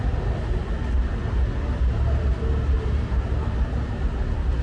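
Steady low rumble of city street noise, like vehicle engines, with no distinct event standing out.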